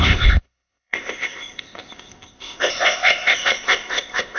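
Laughing that cuts off abruptly, about half a second of silence, then a person laughing in short, quick repeated bursts.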